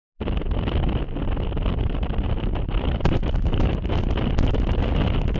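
Wind buffeting the microphone along with road noise from a moving car, starting suddenly about half a second in, with two sharp knocks in the second half.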